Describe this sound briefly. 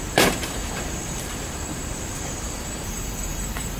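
Steady high-pitched chirring of insects such as crickets.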